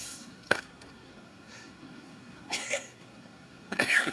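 A man's voice making two short, wavering vocal sounds with no clear words, about three seconds in and again near the end, with a single click under a second in.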